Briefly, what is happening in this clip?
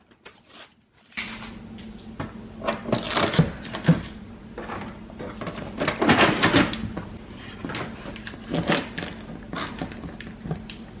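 Blue packing tape being peeled off a printer's plastic paper tray, with rustling and a string of sharp plastic clicks and knocks as the tray is handled, over a steady low hum.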